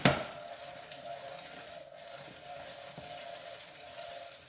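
Rotary food mill being cranked, its blade scraping and squishing boiled arbutus pulp through the finest grid to hold back the seeds: a steady wet rasping. A sharp metal clack sounds just after the start.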